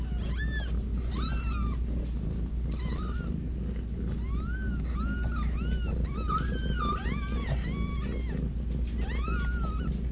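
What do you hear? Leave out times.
Newborn kittens mewing: many short, high-pitched cries that rise and fall in pitch, coming one after another in irregular bursts.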